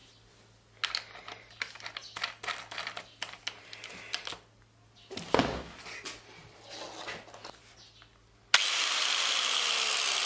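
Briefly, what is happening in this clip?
Small metal parts clicking and knocking as they are handled and fitted.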